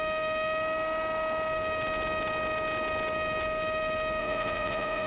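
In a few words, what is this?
RC plane motor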